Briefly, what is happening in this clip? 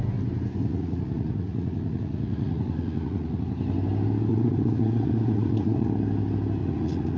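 A 4x4's engine running under load as it wades through deep water, its revs rising and falling a few times. It keeps running though the vehicle is in water nearly up to its body.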